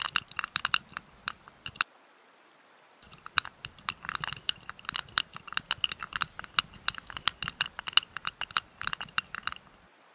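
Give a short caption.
Rapid, dense scratching and rubbing very close to the microphone.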